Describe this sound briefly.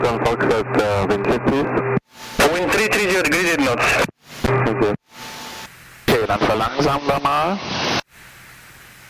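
Aviation radio voice transmissions heard through the aircraft's headset audio. Several short calls cut in and out abruptly, with a low hiss in the gaps between them.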